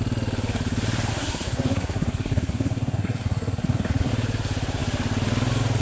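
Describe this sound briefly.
Four-wheeler (ATV) engine running under throttle through mud.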